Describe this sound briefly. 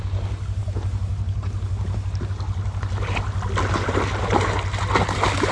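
A vehicle engine drones steadily with a fast, even pulse.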